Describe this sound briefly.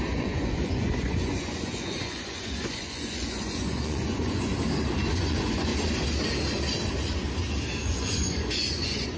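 Freight cars of a long mixed freight train rolling past: a steady rumble of steel wheels on rail.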